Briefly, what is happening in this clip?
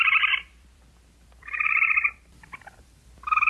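Squirrel chattering.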